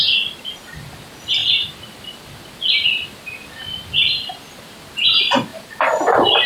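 A bird chirping again and again, faint short high calls about every second and a half. A few clicks and knocks join in near the end.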